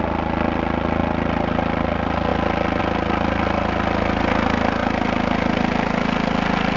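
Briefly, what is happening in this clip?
Bell 427 twin-turbine helicopter coming in to land, its rotor beating over the engines.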